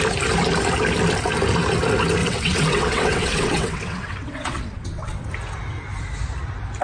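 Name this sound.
water tap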